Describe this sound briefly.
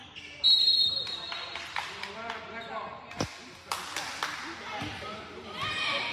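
Basketball game in an echoing gym: the ball bouncing on the hardwood floor while players and spectators shout indistinctly.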